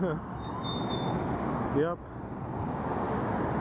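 Road traffic on a multi-lane street: passing vehicles' tyre and engine noise swelling up, dropping away just after two seconds, and building again.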